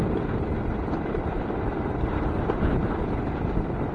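A DIY electric railcart rolling along old rail track, a steady rumble, with wind buffeting the microphone.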